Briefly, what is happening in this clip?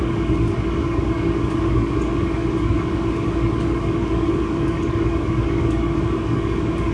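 Steady electrical hum of an Re 485 electric locomotive's cab at standstill.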